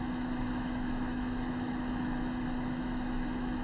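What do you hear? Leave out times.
Steady whir of a small electric fan or blower motor with one constant hum tone.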